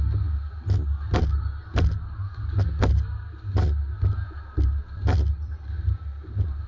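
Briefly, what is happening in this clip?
Basketball bouncing on a hardwood gym floor.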